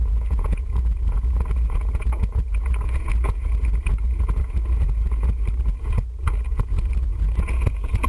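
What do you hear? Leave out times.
Mountain bike ridden fast over a rough dirt trail, heard through an action camera on the bike: a constant low rumble of wind and vibration on the microphone, with continual rattling and knocking from the bike and camera mount over bumps.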